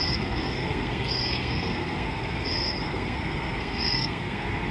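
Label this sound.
insect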